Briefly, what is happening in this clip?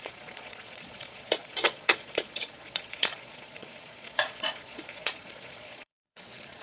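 Coconut-milk catfish stew simmering in a wok over a wood fire, a steady hiss and bubble, with a metal utensil clinking and scraping against the pan in scattered clusters as greens are stirred in.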